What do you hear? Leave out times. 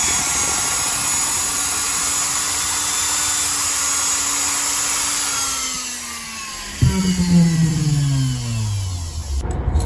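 Dremel rotary tool fitted with a cutting stone running at a steady high speed.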